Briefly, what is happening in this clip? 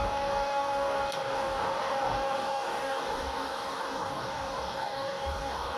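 Small electric fan motor of a homemade evaporative cooler running steadily, a whine of two held tones over an airy hum.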